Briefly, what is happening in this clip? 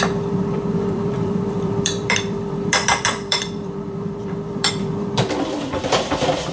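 Metal spoon stirring coleslaw in a glass bowl, scraping through the dressed shredded cabbage and clinking now and then against the glass. Under it a steady mechanical hum runs.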